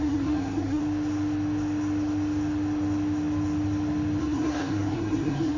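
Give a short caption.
A steady hum held at one pitch, unchanging throughout, with a few faint clicks and taps scattered through it.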